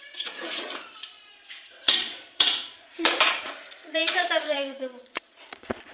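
A spoon knocking and scraping in an aluminium pot of rice pudding, with sharp metallic clinks about two and two and a half seconds in. A short voice is heard around four and a half seconds in.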